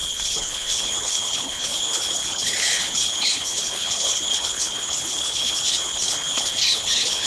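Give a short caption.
Tropical insect chorus: a steady, high, rapidly pulsing trill, with a few brief chirps over it.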